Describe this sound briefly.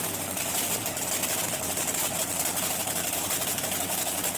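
Fuel-injected race V8 engine running at a loud, steady idle after start-up.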